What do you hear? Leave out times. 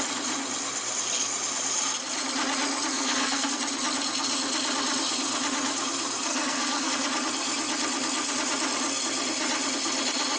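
Wood lathe running while a flat scraper, ground from an old laminate file, cuts a spinning wooden handle, a steady cutting noise over the lathe's hum.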